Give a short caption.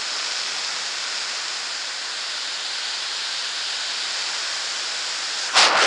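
Freefall wind rushing over a skydiver's camera microphone.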